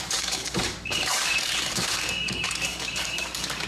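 A trading-card pack's wrapper being torn open and crinkled by hand: a run of irregular crackly rustles, loudest about one and a half seconds in.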